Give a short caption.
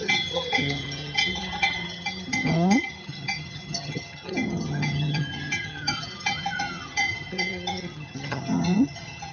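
Livestock bells clanking irregularly, many ringing strikes overlapping, with a few short pitched calls among them.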